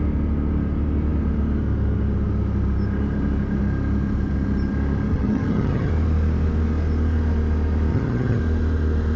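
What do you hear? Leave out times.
Can-Am ATV engine running steadily at a low cruising speed.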